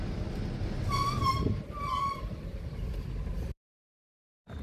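Eicher truck's diesel engine and road rumble as the truck pulls over to stop, with two short high-pitched squeaks in the middle. The sound cuts out completely for about a second near the end.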